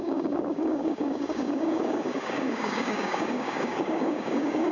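Off-road vehicle engine held at high revs under load, its hum wavering and rising slightly near the end, while a Lada Niva stuck in deep snow is towed out on a strap.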